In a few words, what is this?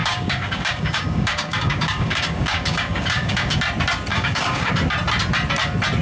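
katakat chopping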